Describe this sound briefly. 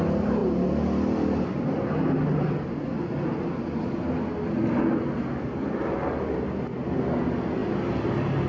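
Continuous low rumble of motor-vehicle engine and traffic noise, swelling and easing slightly; no chewing stands out above it.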